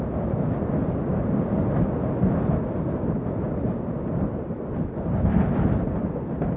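A continuous low rumble that swells and eases irregularly, with no clear tones or strokes.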